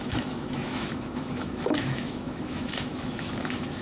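Stack of paper trading cards being handled and flipped through: light sliding and clicking of card against card, with one sharper tap about two seconds in. A faint steady hum runs underneath.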